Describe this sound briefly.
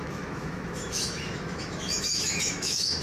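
Small birds chirping: many quick, high-pitched chirps in flurries, over a steady low hum.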